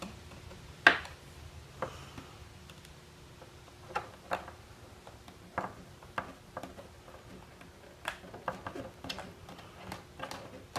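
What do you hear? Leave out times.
Irregular light clicks and taps of a screwdriver, screws and small plastic parts being worked at a snowmobile's plastic gauge pod as a bracket is screwed on.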